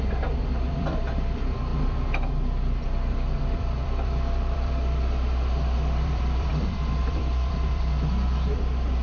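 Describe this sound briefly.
Heavy tow truck's diesel engine running with a steady low drone.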